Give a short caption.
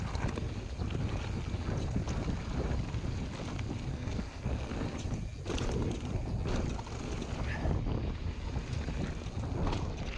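Wind buffeting a chest-mounted GoPro Hero 5 microphone during a fast mountain-bike descent, over the rumble of YT Jeffsy tyres on dirt and gravel, with frequent short clattering knocks from the bike on rough ground.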